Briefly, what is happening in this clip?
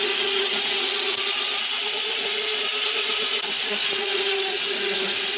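Angle grinder with a sanding disc running steadily against a pine board.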